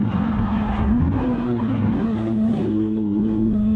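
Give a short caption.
Porsche 911 GT2 RS twin-turbo flat-six engine running hard under load, its revs rising and falling through the gears.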